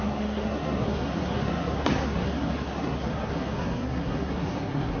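A steady low mechanical hum, with one short sharp click about two seconds in.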